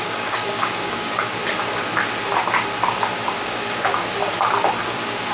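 Beagle mouthing and chewing a Dentastix dental chew: faint, irregular wet clicks and small crunches, busiest about two and a half to four and a half seconds in.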